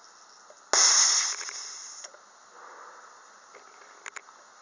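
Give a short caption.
A diesel compression tester's gauge being vented.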